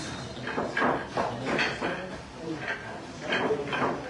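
Billiard balls clacking together as they are gathered into a triangle rack on the pool table: several sharp clicks, spread irregularly, over voices in the hall.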